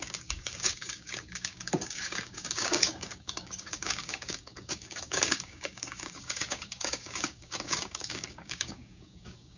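Football card pack wrapper being torn open and crinkled by hand: an irregular run of crackles and rustles that stops shortly before the end.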